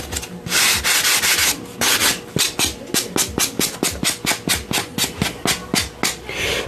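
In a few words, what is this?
sanding sponge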